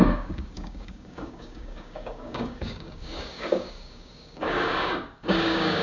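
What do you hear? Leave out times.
Irregular clacks and knocks of plastic and metal parts being handled and fitted into a 3D-printed boat hull.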